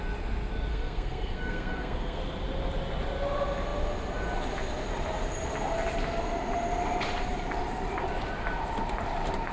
Zhongxiao Xinsheng Station, Taipei City - in the MRT station